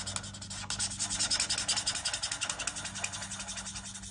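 A Stampin' Blends alcohol marker's nib rubbing and scratching on cardstock in quick, short strokes, several a second, as the ink is coloured in and blended.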